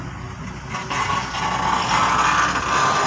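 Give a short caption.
Diesel engines of heavy earthmoving machinery running at a road construction site, with a few sharp knocks.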